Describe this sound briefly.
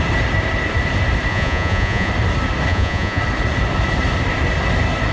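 Amtrak Northeast Regional passenger train running at speed, heard from inside the rear car.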